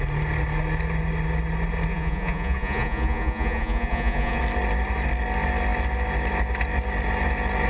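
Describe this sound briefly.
Side-by-side UTV engine running under way, heard from the cab over a constant low rumble of road noise.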